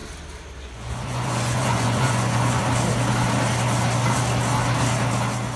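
A motor running steadily: a low hum with a rushing noise over it. It comes up about half a second in and stays level until near the end.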